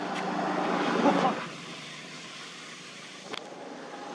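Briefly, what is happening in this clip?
A motor vehicle's engine getting louder, as if approaching.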